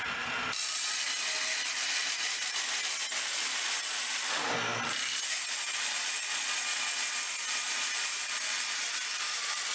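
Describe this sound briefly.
A belt-driven Rockwell table saw, slowed to half speed (1700 RPM) and fitted with a 7-1/4 inch 40-tooth carbide blade, running.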